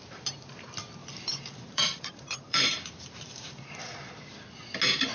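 Knife and fork clinking against dinner plates in scattered, irregular clicks, the loudest about one and a half and two and a half seconds in and again near the end.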